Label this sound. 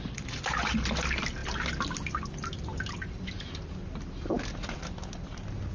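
water splashing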